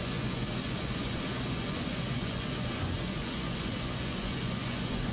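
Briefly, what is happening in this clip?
Loud, steady cabin noise inside a C-17 transport jet, a deep rumble under a constant rush. It changes abruptly several times as the shots change.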